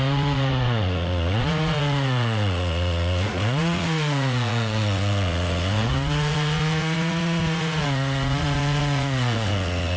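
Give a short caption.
Stihl MS 661 two-stroke chainsaw in an Alaskan chainsaw mill, ripping lengthwise through a white oak log at high throttle. The engine pitch sags under load and picks back up again and again as the saw is worked back and forth through the cut.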